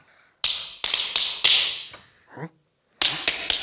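Tap shoes clicking on a hard floor in a tap dance: a quick run of sharp clicks starting about half a second in, then a second run after about three seconds.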